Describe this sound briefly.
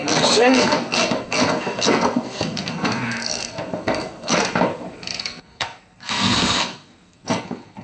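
A cordless drill-driver drives a lag screw through a steel wall bracket into a stud.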